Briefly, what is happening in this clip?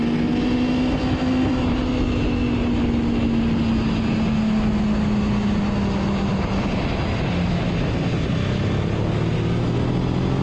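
Motorcycle engine heard from the rider's seat while carving through curves, its note rising and falling again and again with the throttle. A steady rush of wind and road noise runs underneath.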